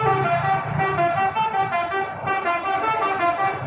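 Indonesian tour bus's multi-tone "telolet" horn playing a quick tune, short horn notes stepping up and down in pitch one after another.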